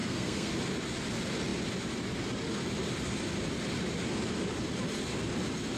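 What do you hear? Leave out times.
Covered hopper cars of a sand train rolling past, a steady wheel-on-rail noise that holds even throughout.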